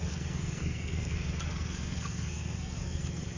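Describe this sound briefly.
A steady low hum runs throughout, with faint crunches of someone chewing raw jicama.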